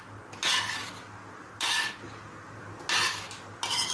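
Metal spoon scraping thick melted chocolate mixture off the sides of a stainless steel pot, in short separate scrapes about one a second.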